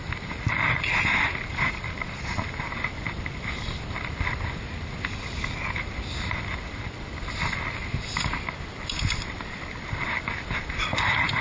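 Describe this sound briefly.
Small waves lapping against a small fishing boat, with scattered sharp clicks and knocks and a few brief louder rustling bursts.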